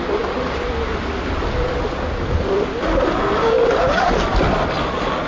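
Sur-Ron X electric dirt bike's motor whining under way, its pitch rising and falling a few seconds in, over a steady low rumble.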